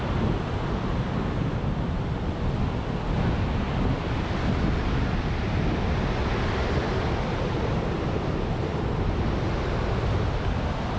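Steady rushing roar of a large waterfall's falling water, with wind buffeting the microphone.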